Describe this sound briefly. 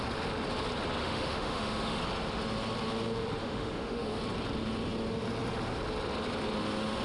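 Racing kart engine running hard on track, heard from on board the kart.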